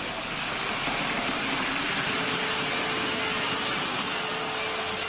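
Electric toy trains running on three-rail tinplate track: a steady rolling rattle and whir of metal wheels and motors, with a thin steady whine coming in about halfway through.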